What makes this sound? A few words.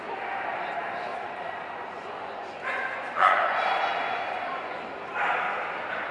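dog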